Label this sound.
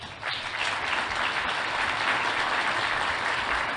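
audience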